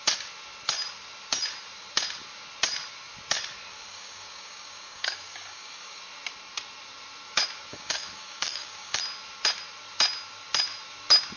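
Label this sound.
hammer on anvil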